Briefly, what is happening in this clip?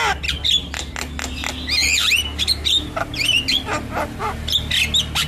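Javan myna singing a rapid, varied run of clicks, chirps, whistles and harsh squawks.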